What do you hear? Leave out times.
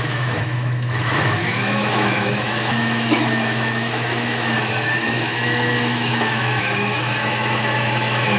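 Electric mixer grinder (mixie) running steadily, grinding soaked dried red chillies with a little water into a paste. Its hum shifts in pitch a couple of times.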